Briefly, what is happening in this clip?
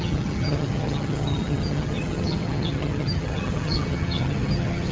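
Open-air ambience: a steady low rumble, typical of wind on a phone microphone or distant traffic, with short high bird chirps scattered through it.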